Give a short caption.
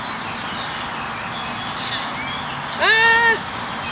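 Insects chirring steadily in a meadow, a continuous high-pitched buzz.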